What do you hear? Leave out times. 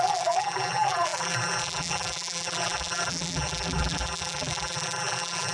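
Electric motor-driven pumps running with a steady hum, discharging liquid through steel pipes into a drum now that the flow has resumed after what seemed a blockage.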